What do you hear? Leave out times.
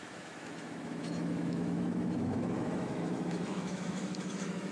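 A vehicle engine running.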